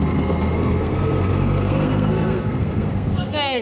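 Auto-rickshaw engine running steadily as the vehicle moves, heard from inside the cabin as a loud, low drone. Near the end it cuts off and a woman's voice begins.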